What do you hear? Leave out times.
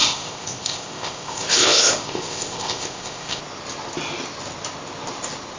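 Wet mouth sounds of eating fresh, juicy pineapple flesh straight from the fruit.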